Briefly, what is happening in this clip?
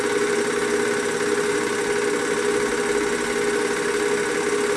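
Steady mechanical whir of a running motor, with a constant whine that does not change.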